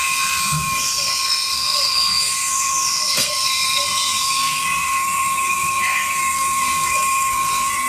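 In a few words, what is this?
printing machine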